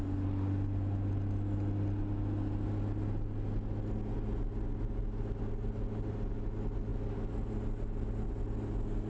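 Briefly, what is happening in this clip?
A Lotus Evora GT's supercharged 3.5-litre V6 heard from inside the cabin over steady road and tyre noise.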